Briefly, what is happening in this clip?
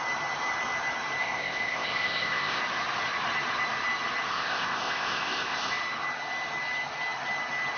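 Handheld hair dryer blowing steadily, with a thin high whine from its motor over the rush of air. The air noise swells and eases several times as the dryer moves about.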